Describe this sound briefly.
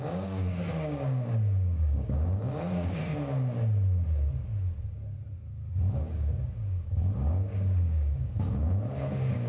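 Volkswagen Golf Mk3 engine revved repeatedly while parked: a string of about seven or eight revs, the pitch climbing and dropping back toward idle each time.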